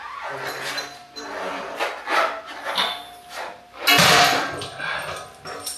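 Metal clanks, knocks and rattles from a red steel folding shop crane as it is unfolded and stood upright, with one loud clunk about four seconds in.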